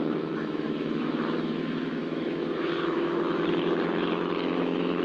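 Two Silence Twister light aerobatic aircraft flying together, their piston engines and propellers giving a steady hum whose pitch shifts slightly.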